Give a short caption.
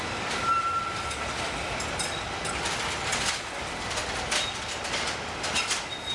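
Articulated tram passing close by.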